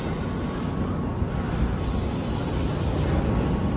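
Keihan 600-series train pulling away from the platform. Its motors and wheels give a low rumble that grows steadily louder as it gathers speed.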